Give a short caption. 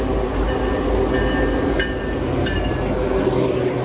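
Two BNSF diesel locomotives, a GE AC4400CW leading and an EMD SD70MAC trailing, pass close at track speed, their engines growing steadily louder.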